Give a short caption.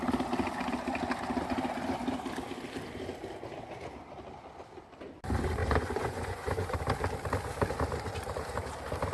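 Eureka Picobello 151 fully mechanical push sweeper rolling over concrete paving stones, its wheel-driven brushes spinning and sweeping debris with a dense, rapid clatter and a steady whir.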